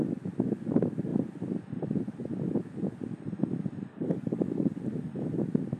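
Irregular low rumbling and rustling noise on a phone microphone, rising and falling in uneven gusts, with no clear voice or machine tone.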